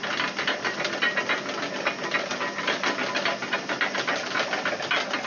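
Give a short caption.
Green sugarcane juice mill (moenda) running with a steady hum while its rollers crush sugarcane stalks. There are four louder spells of crushing noise as stalks are fed through, the last ending in a sharp crack.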